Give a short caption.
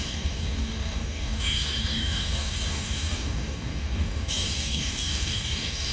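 Union Pacific intermodal freight train rolling past on the rails: a steady, loud deep rumble of double-stack container cars.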